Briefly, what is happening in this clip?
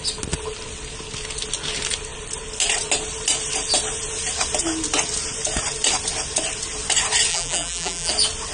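A metal spatula stirs and scrapes masala in a steel kadai, with repeated sharp clinks of metal on metal over a light sizzle of frying.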